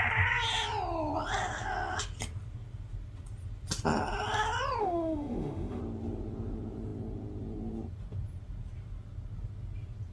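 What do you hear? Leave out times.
Domestic cat caterwauling, the mating call of a female cat in heat: a short call.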